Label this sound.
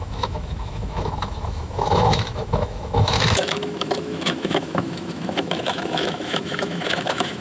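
hand tools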